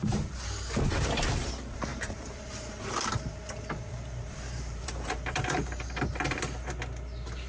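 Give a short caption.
A few clicks and knocks from inside a tractor cab.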